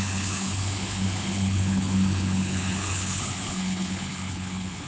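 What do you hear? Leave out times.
Irish Rail 22000 Class InterCity Railcar, a diesel multiple unit, moving out along the platform: its diesel engines give a steady low hum with a faint high whine.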